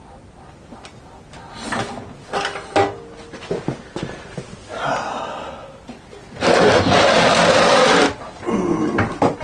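Handling noises from an engine on its wooden shipping board being moved on a workbench: scattered clicks and knocks, then a loud scraping rush lasting about a second and a half about two-thirds of the way in, followed by more knocks.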